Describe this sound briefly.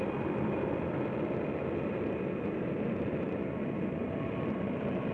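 The XB-70A Valkyrie's six General Electric YJ93 turbojets running as the aircraft taxis past: a steady rushing noise with a thin, high whine on top.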